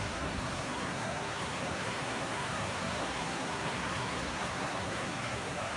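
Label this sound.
creek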